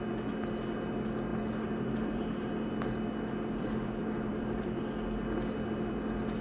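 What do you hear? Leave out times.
Short, high key-press beeps from a multifunction copier's touchscreen control panel as its on-screen settings are tapped, about a dozen at irregular intervals, over a steady low hum.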